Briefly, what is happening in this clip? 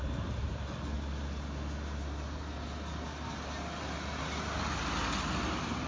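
Heavy diesel trucks passing close on a road.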